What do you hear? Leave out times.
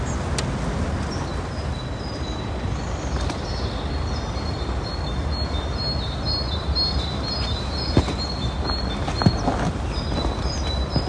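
Songbirds singing in the surrounding trees, repeated high chirps and trills, over a steady low background hum of open-air noise.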